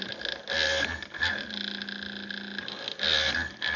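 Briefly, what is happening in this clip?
Small DC motor of a homemade PCB drill press whining steadily at idle speed.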